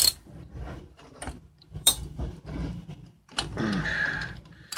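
Ratchet and long socket extension working a bolt on a turbocharger, with scattered sharp clicks and metal knocks as the bolt is broken loose.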